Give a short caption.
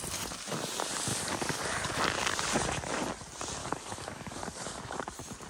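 Footsteps in deep snow, a steady walking rhythm of repeated crunching steps.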